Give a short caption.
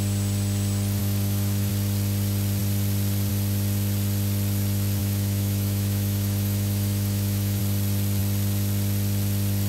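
Steady electrical hum, strongest in a low buzz with a fainter tone above it, over a light hiss and a thin high whistle; no race sounds are heard.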